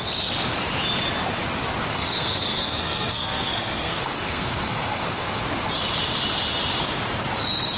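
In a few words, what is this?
songbird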